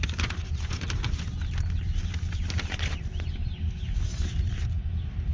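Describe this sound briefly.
Sheets of printed paper rustling and crackling as the pages are handled and shuffled, over a steady low rumble.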